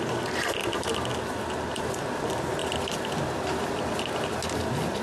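Light, scattered clicks and taps of a hard plastic pocket piece being pressed and fitted into a pool table's corner pocket.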